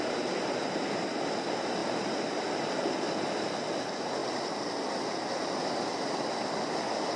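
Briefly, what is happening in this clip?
Mountain creek rushing over a small rocky cascade into a pool: a steady, even rush of water.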